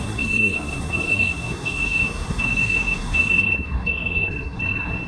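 Crawler crane's travel alarm beeping, a single high tone repeating a little more than once a second, over the low rumble of its engine as it crawls off the trailer down the ramps.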